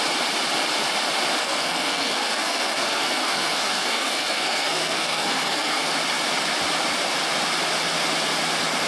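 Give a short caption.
Waterfall pouring down a rock face into a pool: a steady, even rush of falling water.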